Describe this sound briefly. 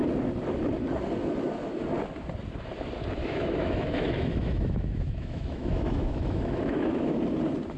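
Wind buffeting the microphone of a camera carried down a ski slope at speed.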